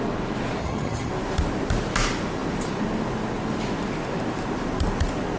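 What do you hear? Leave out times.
Sharp clicks from working a computer's mouse and keyboard.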